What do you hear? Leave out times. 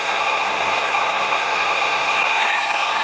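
Supercharged straight-six of a 1997 BMW E36 M3 idling steadily.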